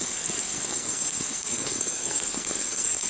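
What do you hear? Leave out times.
Open fire burning under skewered chicken wings on a grill: a steady low rush of flames with a few sparse crackles and pops.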